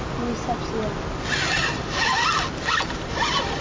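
A spinning reel being cranked to retrieve line, a faint rapid whirr that starts about one and a half seconds in and comes in two stretches. Quiet voices are faintly heard behind it.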